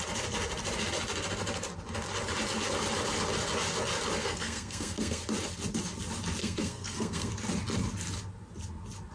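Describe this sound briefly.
Shaving brush swirling thick lather over a stubbled face: a faint, soft scratchy rubbing that stops briefly now and then.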